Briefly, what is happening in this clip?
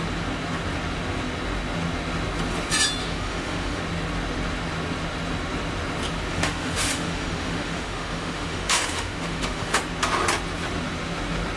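Kitchen prep sounds: scattered clicks and knocks of a knife and utensils on a plastic cutting board and counter over a steady low hum.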